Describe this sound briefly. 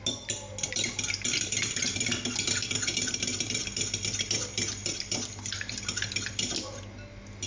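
A fork beating a raw egg in a glass bowl.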